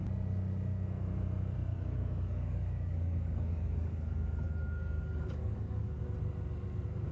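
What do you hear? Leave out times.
V8 engine of a caged off-road prerunner truck, heard from inside the cab while driving at road speed. Its pitch shifts up and down a few times as it pulls along.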